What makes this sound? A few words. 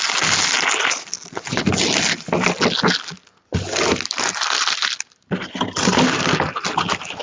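card pack wrappers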